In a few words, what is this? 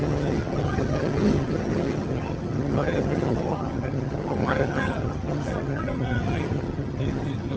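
streetcar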